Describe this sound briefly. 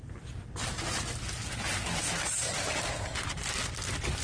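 Thin clear plastic packaging crinkling and rustling as hands pull a bag open, with many small crackles and clicks.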